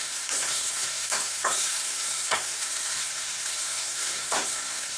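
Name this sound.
frying onions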